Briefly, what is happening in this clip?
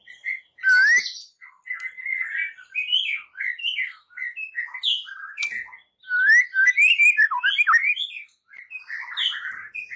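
White-rumped shama (murai batu) singing: a rapid run of varied whistles, chirps and short trills.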